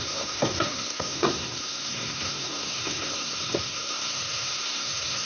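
Diced onion sizzling steadily in hot oil in a metal pot while a wooden spoon stirs and scrapes it, with a few sharp knocks of the spoon on the pot in the first second and a half.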